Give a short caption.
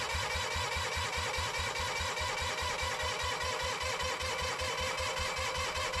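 Small generator set's engine running on a test run right after being started, with a fast, even beat.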